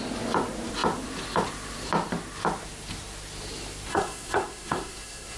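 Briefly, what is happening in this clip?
Kitchen knife cutting vegetables on a chopping board.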